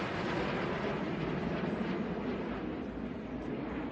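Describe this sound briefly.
Jet engines of an aerobatic formation flying overhead.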